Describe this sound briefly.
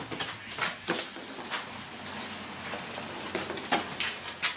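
A large cardboard shipping box being opened: plastic packing straps cut, the taped top seam slit and the cardboard flaps pulled open and folded back, giving a run of irregular sharp snaps, scrapes and rustles.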